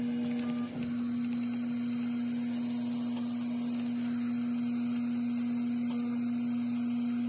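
A steady, unchanging hum on a single pitch, holding at an even level throughout.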